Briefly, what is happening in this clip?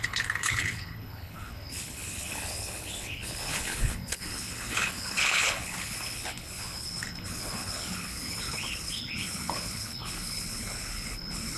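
Aerosol spray-paint can shaken.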